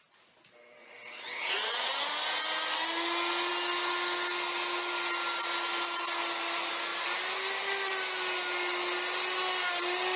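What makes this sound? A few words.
router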